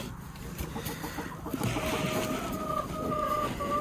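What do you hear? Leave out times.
Chicken calling.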